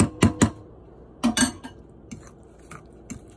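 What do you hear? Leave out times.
Metal spoon clinking against the side of a bowl in quick runs of strokes while beating an egg into thick banana, rice and quinoa pancake batter. The runs start and stop several times, with short pauses between them.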